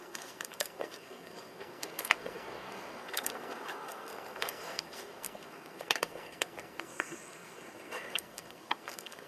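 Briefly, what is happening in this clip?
Cat eating from a stainless-steel bowl: irregular clicks of chewing and lapping, with the odd tap against the bowl.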